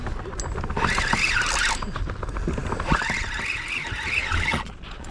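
Fishing reel squealing in two stretches, about a second in and again from about three seconds in, its pitch wavering up and down over rapid clicking.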